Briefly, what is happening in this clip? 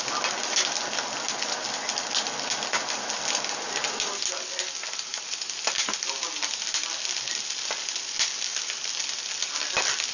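Sweet shrimp heads sizzling and crackling in hot oil on aluminium foil in a frying pan.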